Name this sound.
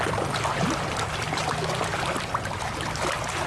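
waves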